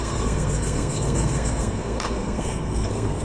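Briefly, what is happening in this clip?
Soft pastel stick rubbing across sketchbook paper as it is coloured in, a faint dry scratching.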